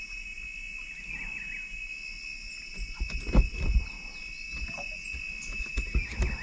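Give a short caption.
Insects calling in a steady high continuous drone.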